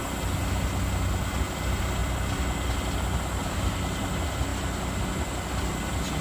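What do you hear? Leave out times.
Freightliner dump truck's diesel engine idling steadily, a low, even drone.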